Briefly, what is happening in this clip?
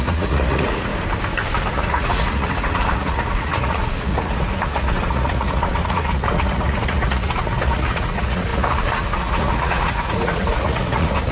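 Car interior while driving slowly over a rutted, snow- and slush-covered lane: a steady low rumble of engine and tyres.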